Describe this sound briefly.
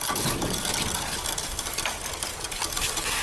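Aircraft trailer being pushed by hand across a concrete driveway: irregular clicking and rattling from its wheels and frame.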